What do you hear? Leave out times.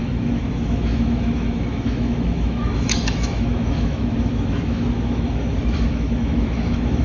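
A steady low rumble with a faint hum, and a few small clicks and taps of the smartwatch and its strap being handled.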